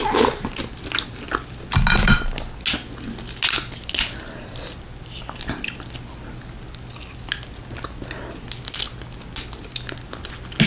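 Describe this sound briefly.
Boiled snow crab leg shells cracked and snapped apart by hand, and the meat chewed: sharp crunching cracks at irregular moments.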